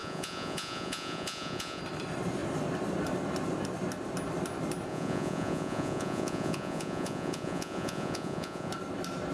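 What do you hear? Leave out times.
Hand hammer striking hot steel bar stock on an anvil in rapid, steady blows, the anvil ringing with the strikes, forging a spatula. A steady rush from the gas forge's burner runs underneath.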